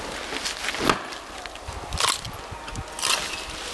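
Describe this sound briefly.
Hatchet chopping into a log round to split it.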